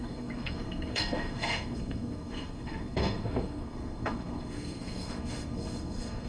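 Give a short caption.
Metal cutlery clinking and scraping a handful of times as a bite of roast chicken is picked up, over a faint steady hum.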